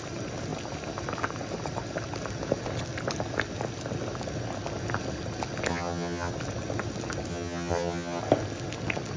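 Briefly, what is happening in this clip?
Pot of red peas soup at a boil, bubbling with many small pops.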